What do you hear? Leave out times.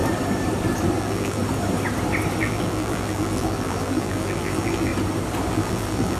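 Tropical garden ambience.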